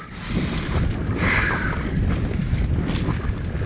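Wind buffeting the camera microphone over the rumble and rattle of a mountain bike's tyres and frame descending a dirt singletrack at speed, with a brief louder hiss about one and a half seconds in.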